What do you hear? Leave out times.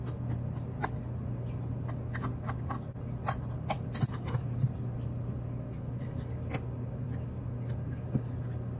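Small screwdriver clicking and scraping on the screws and aluminium heat sink of an LED aquarium light as it is taken apart, with tools tapped and set down on a rubber work mat. The clicks come at irregular intervals.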